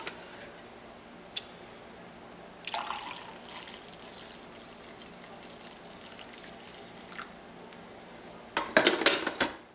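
Coffee poured from a glass drip-coffee-maker carafe into a ceramic mug: a steady liquid stream, with a louder clatter about three seconds in and a few clinks near the end as the carafe is handled.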